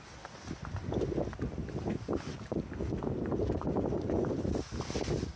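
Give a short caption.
Ponies' hooves clip-clopping on concrete at a walk: a string of irregular knocks as they are led along.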